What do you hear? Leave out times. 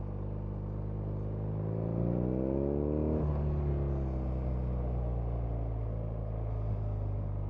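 BMW R nineT's 1,170 cc boxer twin running under way.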